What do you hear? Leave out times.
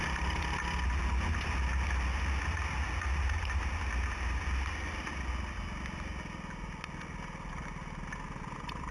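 Go-kart engine running at track speed, heard from on board the kart over a heavy low rumble, its pitch rising and falling with the throttle through the corners.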